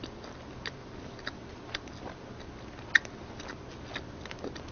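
Close-miked chewing of food: faint, irregular wet mouth clicks and smacks, with one sharper click about three seconds in.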